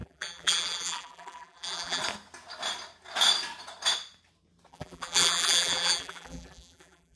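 Rustling and bumping of a phone handled close to its microphone, in several short noisy bursts with a few small clicks.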